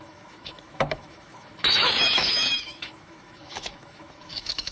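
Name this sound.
breaking glass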